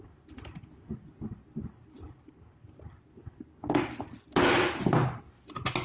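Lever-operated graphic cutter pressed down, its blade punching through a sheet of printed photo paper in one loud crunch about three and a half seconds in, followed by a few sharp clicks. Before it, faint paper rustling and handling ticks as the sheet is positioned.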